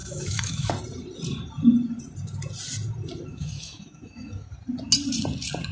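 Cut paper shapes rustling as they are handled and laid down, with a few light clicks and knocks.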